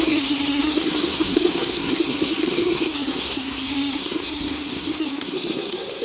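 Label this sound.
hiss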